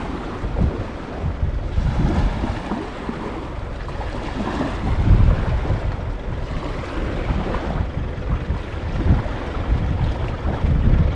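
Wind buffeting the microphone over a steady wash of water.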